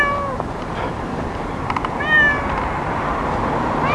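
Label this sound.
cat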